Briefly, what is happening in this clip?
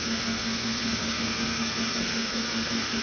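Band sawmill running steadily, a constant low hum with a high whine from the moving blade, as a teak log is fed on the carriage toward the blade.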